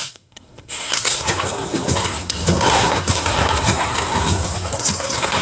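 Cordless impact driver hammering as it runs down the bolts on a transmission cover, starting about half a second in and running on steadily.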